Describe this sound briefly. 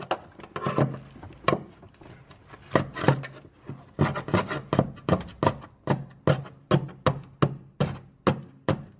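A metal scraper chipping dry-ice-frozen sound deadening off a car's sheet-metal floor pan.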